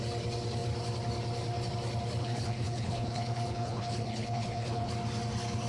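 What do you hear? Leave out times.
Tractor-driven hazelnut thresher running steadily: a constant low engine drone with a few steady higher tones from the machine over it.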